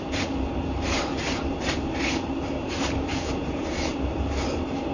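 Soft, repeated rustling strokes, about two or three a second, from hands rubbing through wet hair and handling a paper tissue, over a steady low room hum.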